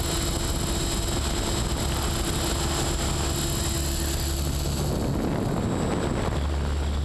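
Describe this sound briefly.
Mikado Logo 550 SE electric radio-controlled helicopter in flight, heard from a camera on its tail boom: a loud, steady buzz of main and tail rotors with motor whine.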